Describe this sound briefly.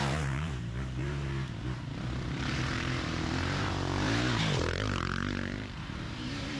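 Dirt bike engines revving hard, their pitch rising and falling with the throttle and gear changes, as several off-road motorcycles race up the trail and pass close by one after another.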